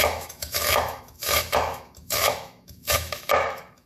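Chef's knife slicing a red onion on a wooden cutting board in a steady rhythm, about one cut every 0.7 seconds. Each cut is a short crunch through the onion that ends in a sharp knock of the blade on the board.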